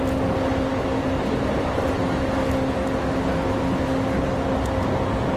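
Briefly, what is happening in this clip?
Running sound of a JR East E235 series 1000-subseries electric train with Mitsubishi SiC-VVVF traction equipment: a steady rumble of wheels on rail with a whine held at one pitch, as the train runs at a constant speed.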